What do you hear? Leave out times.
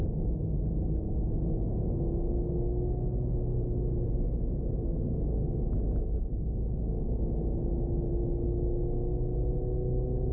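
Mazda MX-5 RF's four-cylinder engine running under way with steady road and tyre rumble, heard from inside the cabin. The engine note rises slowly in pitch a couple of times as the car accelerates.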